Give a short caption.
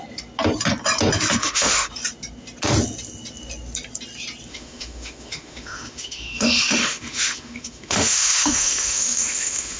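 Pancake batter sizzling in a non-stick frying pan, with a utensil clicking and knocking against the pan several times.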